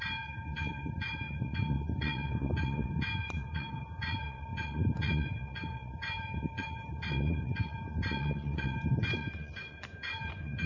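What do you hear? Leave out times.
AŽD 71 level-crossing warning bell ringing in a steady, even rhythm while the crossing lights flash.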